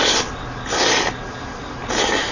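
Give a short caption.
Instant noodles being slurped into the mouth.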